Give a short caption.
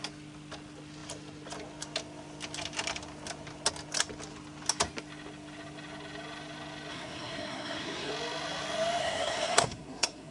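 Panasonic NV-F65 VHS video recorder rewinding a tape: a steady motor hum with scattered mechanical clicks and ticks.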